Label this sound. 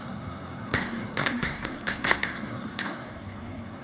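welding arc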